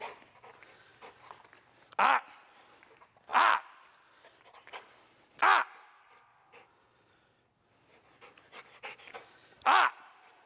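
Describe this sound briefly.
A dog barking: about six single, short barks.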